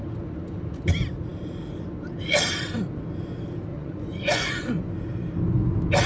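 Steady road and engine rumble inside a car at freeway speed, with a person coughing three times about two seconds apart.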